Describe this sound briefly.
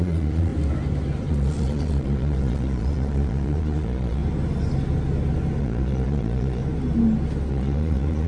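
Cummins ISL9 diesel engine of a 2011 Orion VII 3G transit bus running steadily with a low road rumble.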